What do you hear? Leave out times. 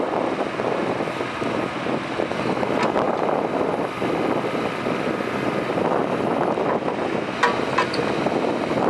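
Kubota U25 mini excavator's diesel engine running steadily under hydraulic load as the boom and bucket are worked, with a few short sharp metallic clinks from the arm and bucket linkage.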